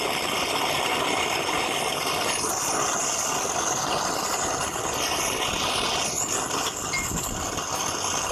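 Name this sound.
gas torch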